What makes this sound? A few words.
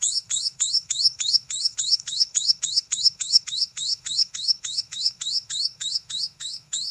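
munia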